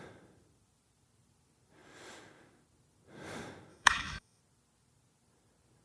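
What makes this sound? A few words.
breathing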